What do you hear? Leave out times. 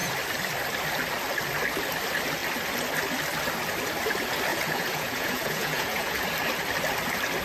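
Shallow creek water running steadily over rocks, with a few brief soft knocks scattered through it.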